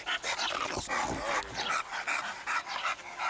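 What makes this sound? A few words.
dog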